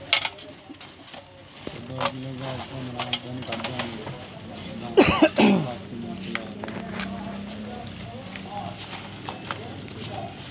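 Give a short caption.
Background voices talking, with scattered clicks and taps of metal parts and a screwdriver being handled during reassembly of a quartz heater's reflector and heating rods.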